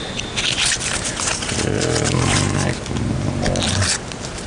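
Baseball cards being flipped and slid through a hand-held stack, with light clicks and scrapes of card stock, and a man's low voice murmuring twice in the middle.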